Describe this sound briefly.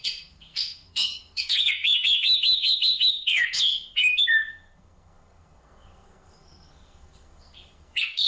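Orange-headed thrush (anis merah) singing in full voice.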